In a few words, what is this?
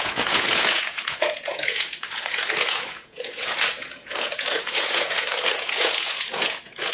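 piping bag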